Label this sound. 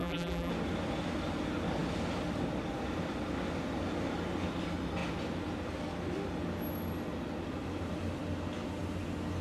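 tugboat engine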